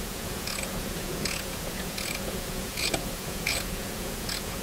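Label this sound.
thread insert tool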